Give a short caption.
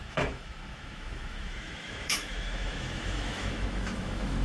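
Handling noises at a bicycle repair bench: scattered clicks and knocks of metal parts and tools being picked up and set down.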